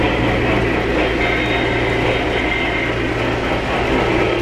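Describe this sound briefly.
O-scale three-rail model trains running on the track: a steady mechanical whir and clatter of their wheels and geared motors, over a low steady hum.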